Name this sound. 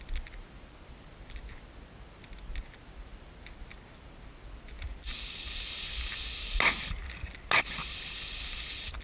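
shotgun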